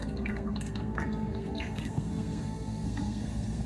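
Carbonated water being poured from a plastic bottle into a glass mug of passion fruit syrup, faintly fizzing with many small ticks and pops.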